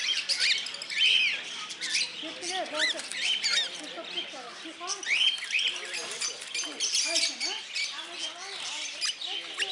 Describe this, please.
Soundscapes > Indoors
28/08/2025 - Tashkent, Uzbekistan Bird market on Tashkent bazaar Zoom H2N
market, birds, livestock